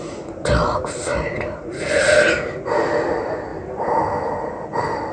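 A boy's slow, breathy hisses, three long breaths in and out, in an imitation of Darth Vader's respirator breathing.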